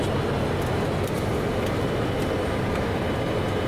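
Steady rushing noise inside a Boeing 747-400F flight deck on final approach: airflow over the nose and the four engines at approach thrust, with faint steady high tones and a few light clicks.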